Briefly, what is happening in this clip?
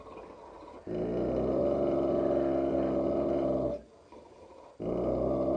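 A Dogue de Bordeaux growling at its own reflection in a mirror.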